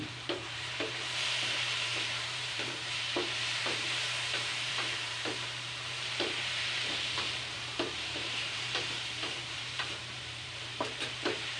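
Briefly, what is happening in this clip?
Chicken pieces sizzling as they fry in a wok, cooked down dry before broth is added.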